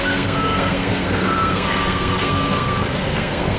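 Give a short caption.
Steady low rumble of a restaurant kitchen's gas wok stove and fans running, with a faint hum.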